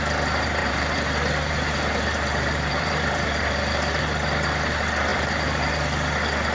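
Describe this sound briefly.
Borewell drilling rig running steadily.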